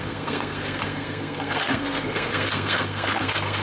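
Zip on the cloth outer bag of a vintage Hoover Junior upright vacuum being pulled open, faint scratchy ticks with one sharper click a little before halfway, over a low steady hum.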